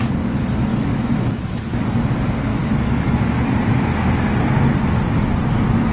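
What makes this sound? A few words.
footsteps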